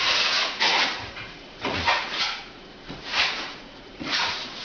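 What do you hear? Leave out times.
Plastering trowel scraping wet plaster across a ceiling and against the hawk in repeated strokes, some short and some longer sweeps. It is skimming a low spot over a plaster-drywall join and feathering the edges out.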